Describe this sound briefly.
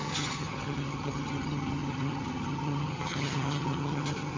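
JCB 3DX backhoe loader's diesel engine running steadily under working load as the backhoe digs and dumps soil.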